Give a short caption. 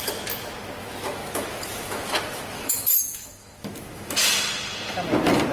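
Scattered clicks and knocks of screwdrivers and metal panels being handled while the side guards of a metal-detector conveyor are fastened.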